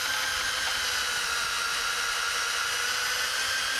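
Cordless electric drill spinning a scissor jack's lead screw, running steadily as it raises the jack. Its whine creeps slightly up in pitch.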